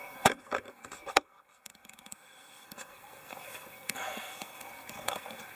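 Mazda B4000 pickup's cab door being opened: two sharp latch clicks about a second apart, followed by faint handling rustles.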